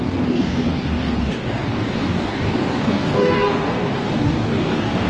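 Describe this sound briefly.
Steady rain hiss over city street traffic.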